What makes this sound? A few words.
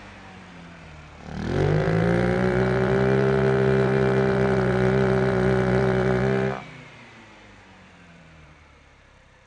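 scooter engine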